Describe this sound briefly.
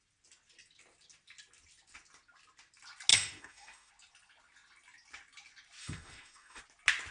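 Old coolant being drained from the radiator, trickling and splashing into a plastic catch tub.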